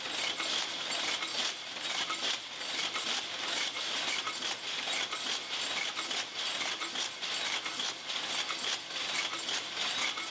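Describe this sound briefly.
Can-making machinery on a three-piece aerosol can body line running at production speed: a steady, dense metallic clatter of tinplate can bodies and machine mechanisms, with no letup.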